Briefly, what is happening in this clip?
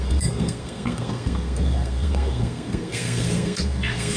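A person sipping a drink from a glass held to the mouth.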